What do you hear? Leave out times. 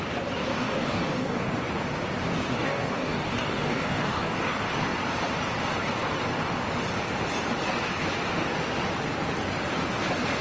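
Freight train of loaded bogie tank wagons rolling past: steady steel-wheel rumble with repeated clicks as the wheels cross rail joints.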